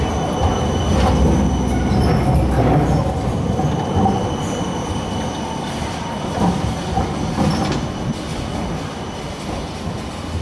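Siemens Combino tram passing close by on a curve: a steady rumble of its wheels on the rails, a few clunks, and a thin, steady wheel squeal. The sound fades in the last few seconds as the tram moves away.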